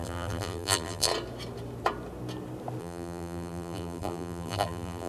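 A handful of sharp metal clicks and clinks as a hex bit and a socket on cordless drivers are seated onto a small socket cap screw and its nylock nut, over a steady low hum.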